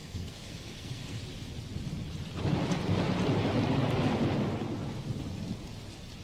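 Steady rain with a long rumble of thunder that swells about two seconds in and dies away a few seconds later.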